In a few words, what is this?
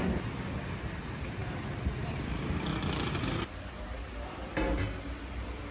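pot lid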